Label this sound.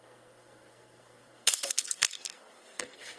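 mouse trap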